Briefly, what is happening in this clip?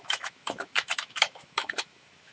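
Typing on a computer keyboard: irregular runs of key clicks.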